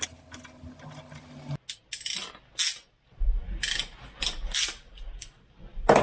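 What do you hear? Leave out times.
Small metal parts and hand tools clicking and clinking as they are handled during assembly of a small metal switch housing. The clicks are irregular.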